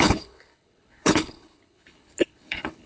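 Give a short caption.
A wood-carving chisel being struck to cut wood.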